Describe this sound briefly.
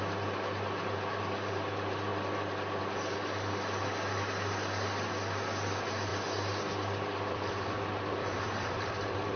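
Metal lathe running steadily, a constant motor and gear hum, while its cutter turns down the outer surface of a white polyamide roller.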